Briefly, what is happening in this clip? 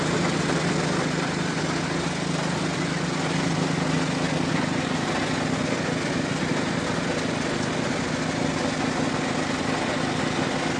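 Tomato washing and sizing machine running: a steady motor hum drives the conveyor, chains and rotating sizing rollers, with washer water rushing underneath.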